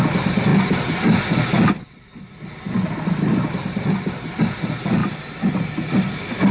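Steam locomotive working, with steam hissing and irregular low exhaust beats. The sound drops out briefly about one and a half seconds in, then the train is heard again.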